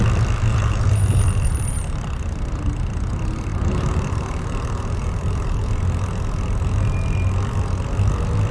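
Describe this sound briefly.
Traffic and road noise heard from a moving e-bike: a steady low rumble with cars passing and scattered knocks and rattles from the ride.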